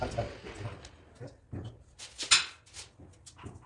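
Scattered short knocks and clicks of hand tools and hands on the granite slab and its wooden frame, the loudest about two and a half seconds in, with a brief pitched squeak-like sound near the start.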